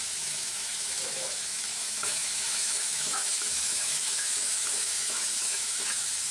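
Ground spice paste of cumin, dried chilli and ginger sizzling in oil in a metal kadai. From about one and a half seconds in, a spatula stirs and scrapes it against the pan.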